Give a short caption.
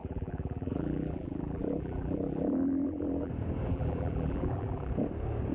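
An engine running and revving, its pitch rising and falling repeatedly.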